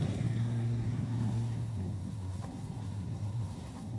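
A steady low hum over potatoes and beans frying in a pot on high heat, with faint sizzling and a few light scrapes and taps of a spatula.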